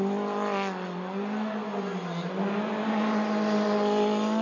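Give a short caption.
Ford Fiesta R5 rally car's turbocharged four-cylinder engine, running on LPG, held at high revs through donuts and burnouts, with the tyres spinning and squealing on the tarmac. The revs stay high and steady, dipping and climbing again several times.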